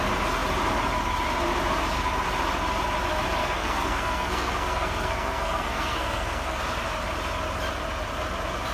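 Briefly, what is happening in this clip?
Diesel engine of a Hyundai dump truck running steadily close by as the truck moves slowly on a dirt track.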